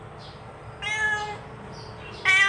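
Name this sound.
cat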